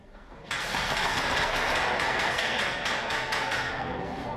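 Airsoft guns firing: a dense, rapid rattle of shots and BB impacts that starts suddenly about a second in, then slowly fades.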